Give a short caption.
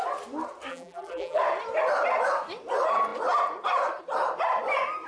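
Several dogs barking and yipping almost without a break, with a person's voice mixed in.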